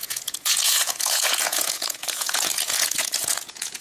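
Wrapper of a 2007 Upper Deck SP Rookie Edition baseball card pack being handled and torn open: many quick, dense crackles for about three seconds, fading out near the end.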